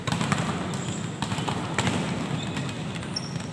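Volleyball being hit and bouncing on a hard sports-hall floor: several sharp smacks that echo around the large hall.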